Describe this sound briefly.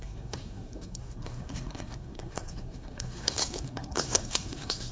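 Packaging crinkling and tearing as a kit box is opened.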